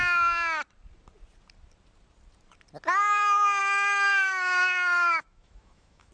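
A grey domestic cat giving long, drawn-out meows. One call ends about half a second in, and a second held call of over two seconds begins with a quick upward swoop about two and a half seconds in, then stays at a steady pitch.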